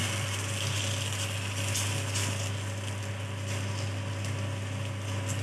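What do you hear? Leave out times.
Thin whole-wheat dosa batter sizzling with a steady hiss on a hot oiled pan as it is poured and spread from a ladle.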